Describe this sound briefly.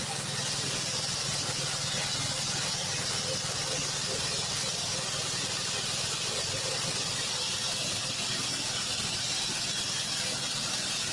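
Engine-driven corn grinding mill running steadily under load, milling dried corn kernels into fine meal. It makes a loud, even rushing noise with a steady low engine hum underneath.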